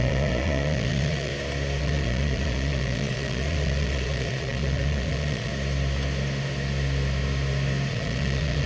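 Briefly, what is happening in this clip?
The B-25 Mitchell bomber's twin Wright R-2600 radial engines and propellers running at high power through takeoff and climb-out, heard from inside the fuselage as a loud, steady drone.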